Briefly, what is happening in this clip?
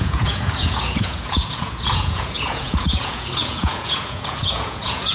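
A cat eating from a bowl: irregular soft clicks and smacks of chewing, with short high chirps repeating in the background.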